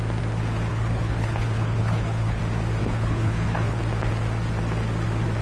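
Steady low hum and hiss from an old film soundtrack, with a few faint clicks scattered through it.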